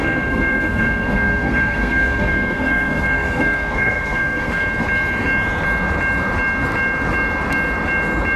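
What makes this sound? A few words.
crossing bell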